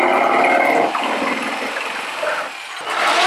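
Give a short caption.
Tacklife PJS04A corded electric jigsaw cutting through a table top.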